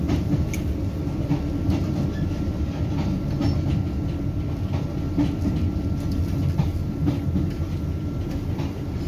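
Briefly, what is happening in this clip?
Diesel multiple-unit train heard from inside the passenger carriage while running at speed: a steady rumble of wheels on rail, with clicks over rail joints and a faint steady whine.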